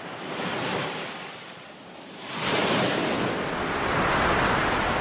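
Ocean surf: waves washing in, swelling about half a second in, easing off, then a louder, longer wash from about two and a half seconds in.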